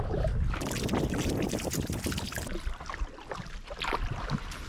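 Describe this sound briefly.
Kayak paddles dipping and splashing in the river water, with wind rumbling on the microphone.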